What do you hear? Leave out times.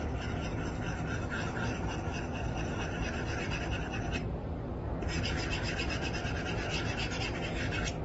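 Apple Pencil 2 with an Elecom nib scratching across an Elecom paper-like film on an iPad as it draws, faint.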